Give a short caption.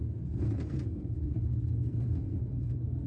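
Scania K410 coach's rear-mounted DC13 inline six-cylinder diesel running at road speed, a steady low drone heard from inside the upper deck.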